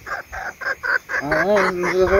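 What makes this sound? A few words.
chicken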